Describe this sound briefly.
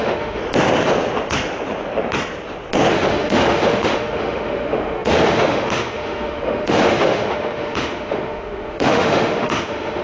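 Bergs 'Light the Night!' 16-shot fireworks cake of 20–25 mm tubes firing straight up in sequence.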